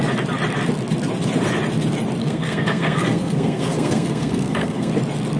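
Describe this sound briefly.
Scania P360 dump truck driving on a dirt road, heard from inside the cab.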